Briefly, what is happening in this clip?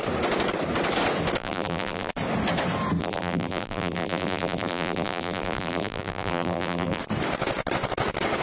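Heavy celebratory gunfire.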